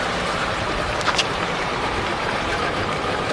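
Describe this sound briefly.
Old saloon car's engine running as the car drives off.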